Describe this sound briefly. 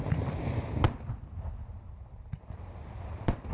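Aerial fireworks display.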